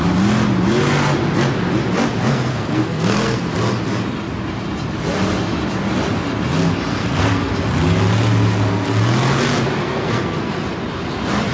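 Monster truck's supercharged engine revving hard, its pitch climbing and dropping again and again as the truck accelerates and backs off.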